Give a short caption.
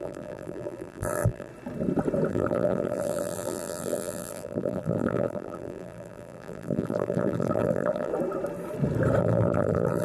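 Underwater sound from a diver's camera.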